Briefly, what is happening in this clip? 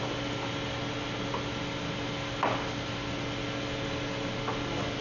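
Steady mechanical room hum, with occasional knocks and handling noise as raw tuna loins are cut and moved on a plastic cutting board.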